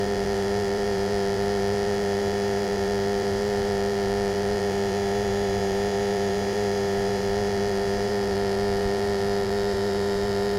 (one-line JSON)
{"title": "Poznan, Strozynskiego street - electric box", "date": "2015-08-29 23:24:00", "description": "an electric box buzzing angrily through the night.", "latitude": "52.47", "longitude": "16.91", "altitude": "99", "timezone": "Europe/Warsaw"}